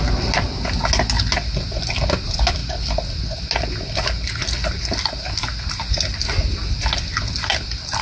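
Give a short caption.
Dog chewing a lamb fillet treat: irregular faint crunches and clicks of teeth, with a few louder crunches.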